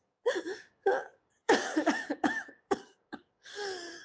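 A woman sobbing in short, catching breaths: several brief voiced sobs and whimpers in a row, the loudest about two seconds in.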